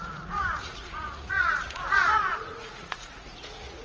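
Several birds calling over one another in quick runs of short, arching caw-like notes, loudest about one and a half to two and a half seconds in.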